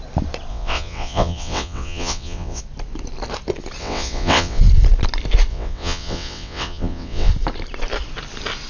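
Close-miked chewing and crunching of a mouthful of noodle salad with greens and cucumber, many small wet crackles, with a low thump about four and a half seconds in.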